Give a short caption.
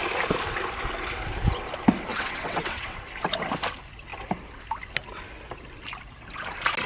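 Water from a garden hose running and trickling into plastic pans as they fill.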